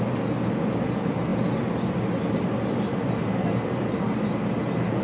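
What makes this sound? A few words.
ambient noise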